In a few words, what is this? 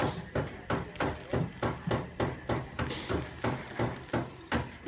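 hammer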